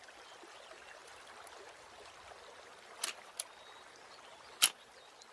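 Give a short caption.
Stream trickling steadily in a quiet forest, with a few short sharp clicks.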